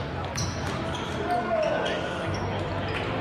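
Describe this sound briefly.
Live basketball game sound in a gym: a ball bouncing on the hardwood court, short sneaker squeaks and a steady hum of crowd voices.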